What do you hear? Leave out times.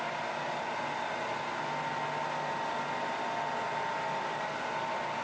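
Bavelloni PR 88 vertical glass edging machine running, a steady motor whir with several constant tones from its spindle motors and conveyor drive.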